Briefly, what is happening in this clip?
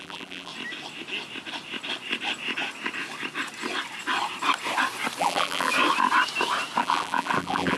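Two bull terriers vocalising as they play-fight, a dense run of rapid dog sounds.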